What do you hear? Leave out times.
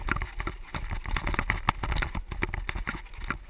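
Mountain bike riding fast down a dusty dirt trail: tyres on loose dirt, the bike's chain and frame rattling over bumps, and wind rumble on the microphone.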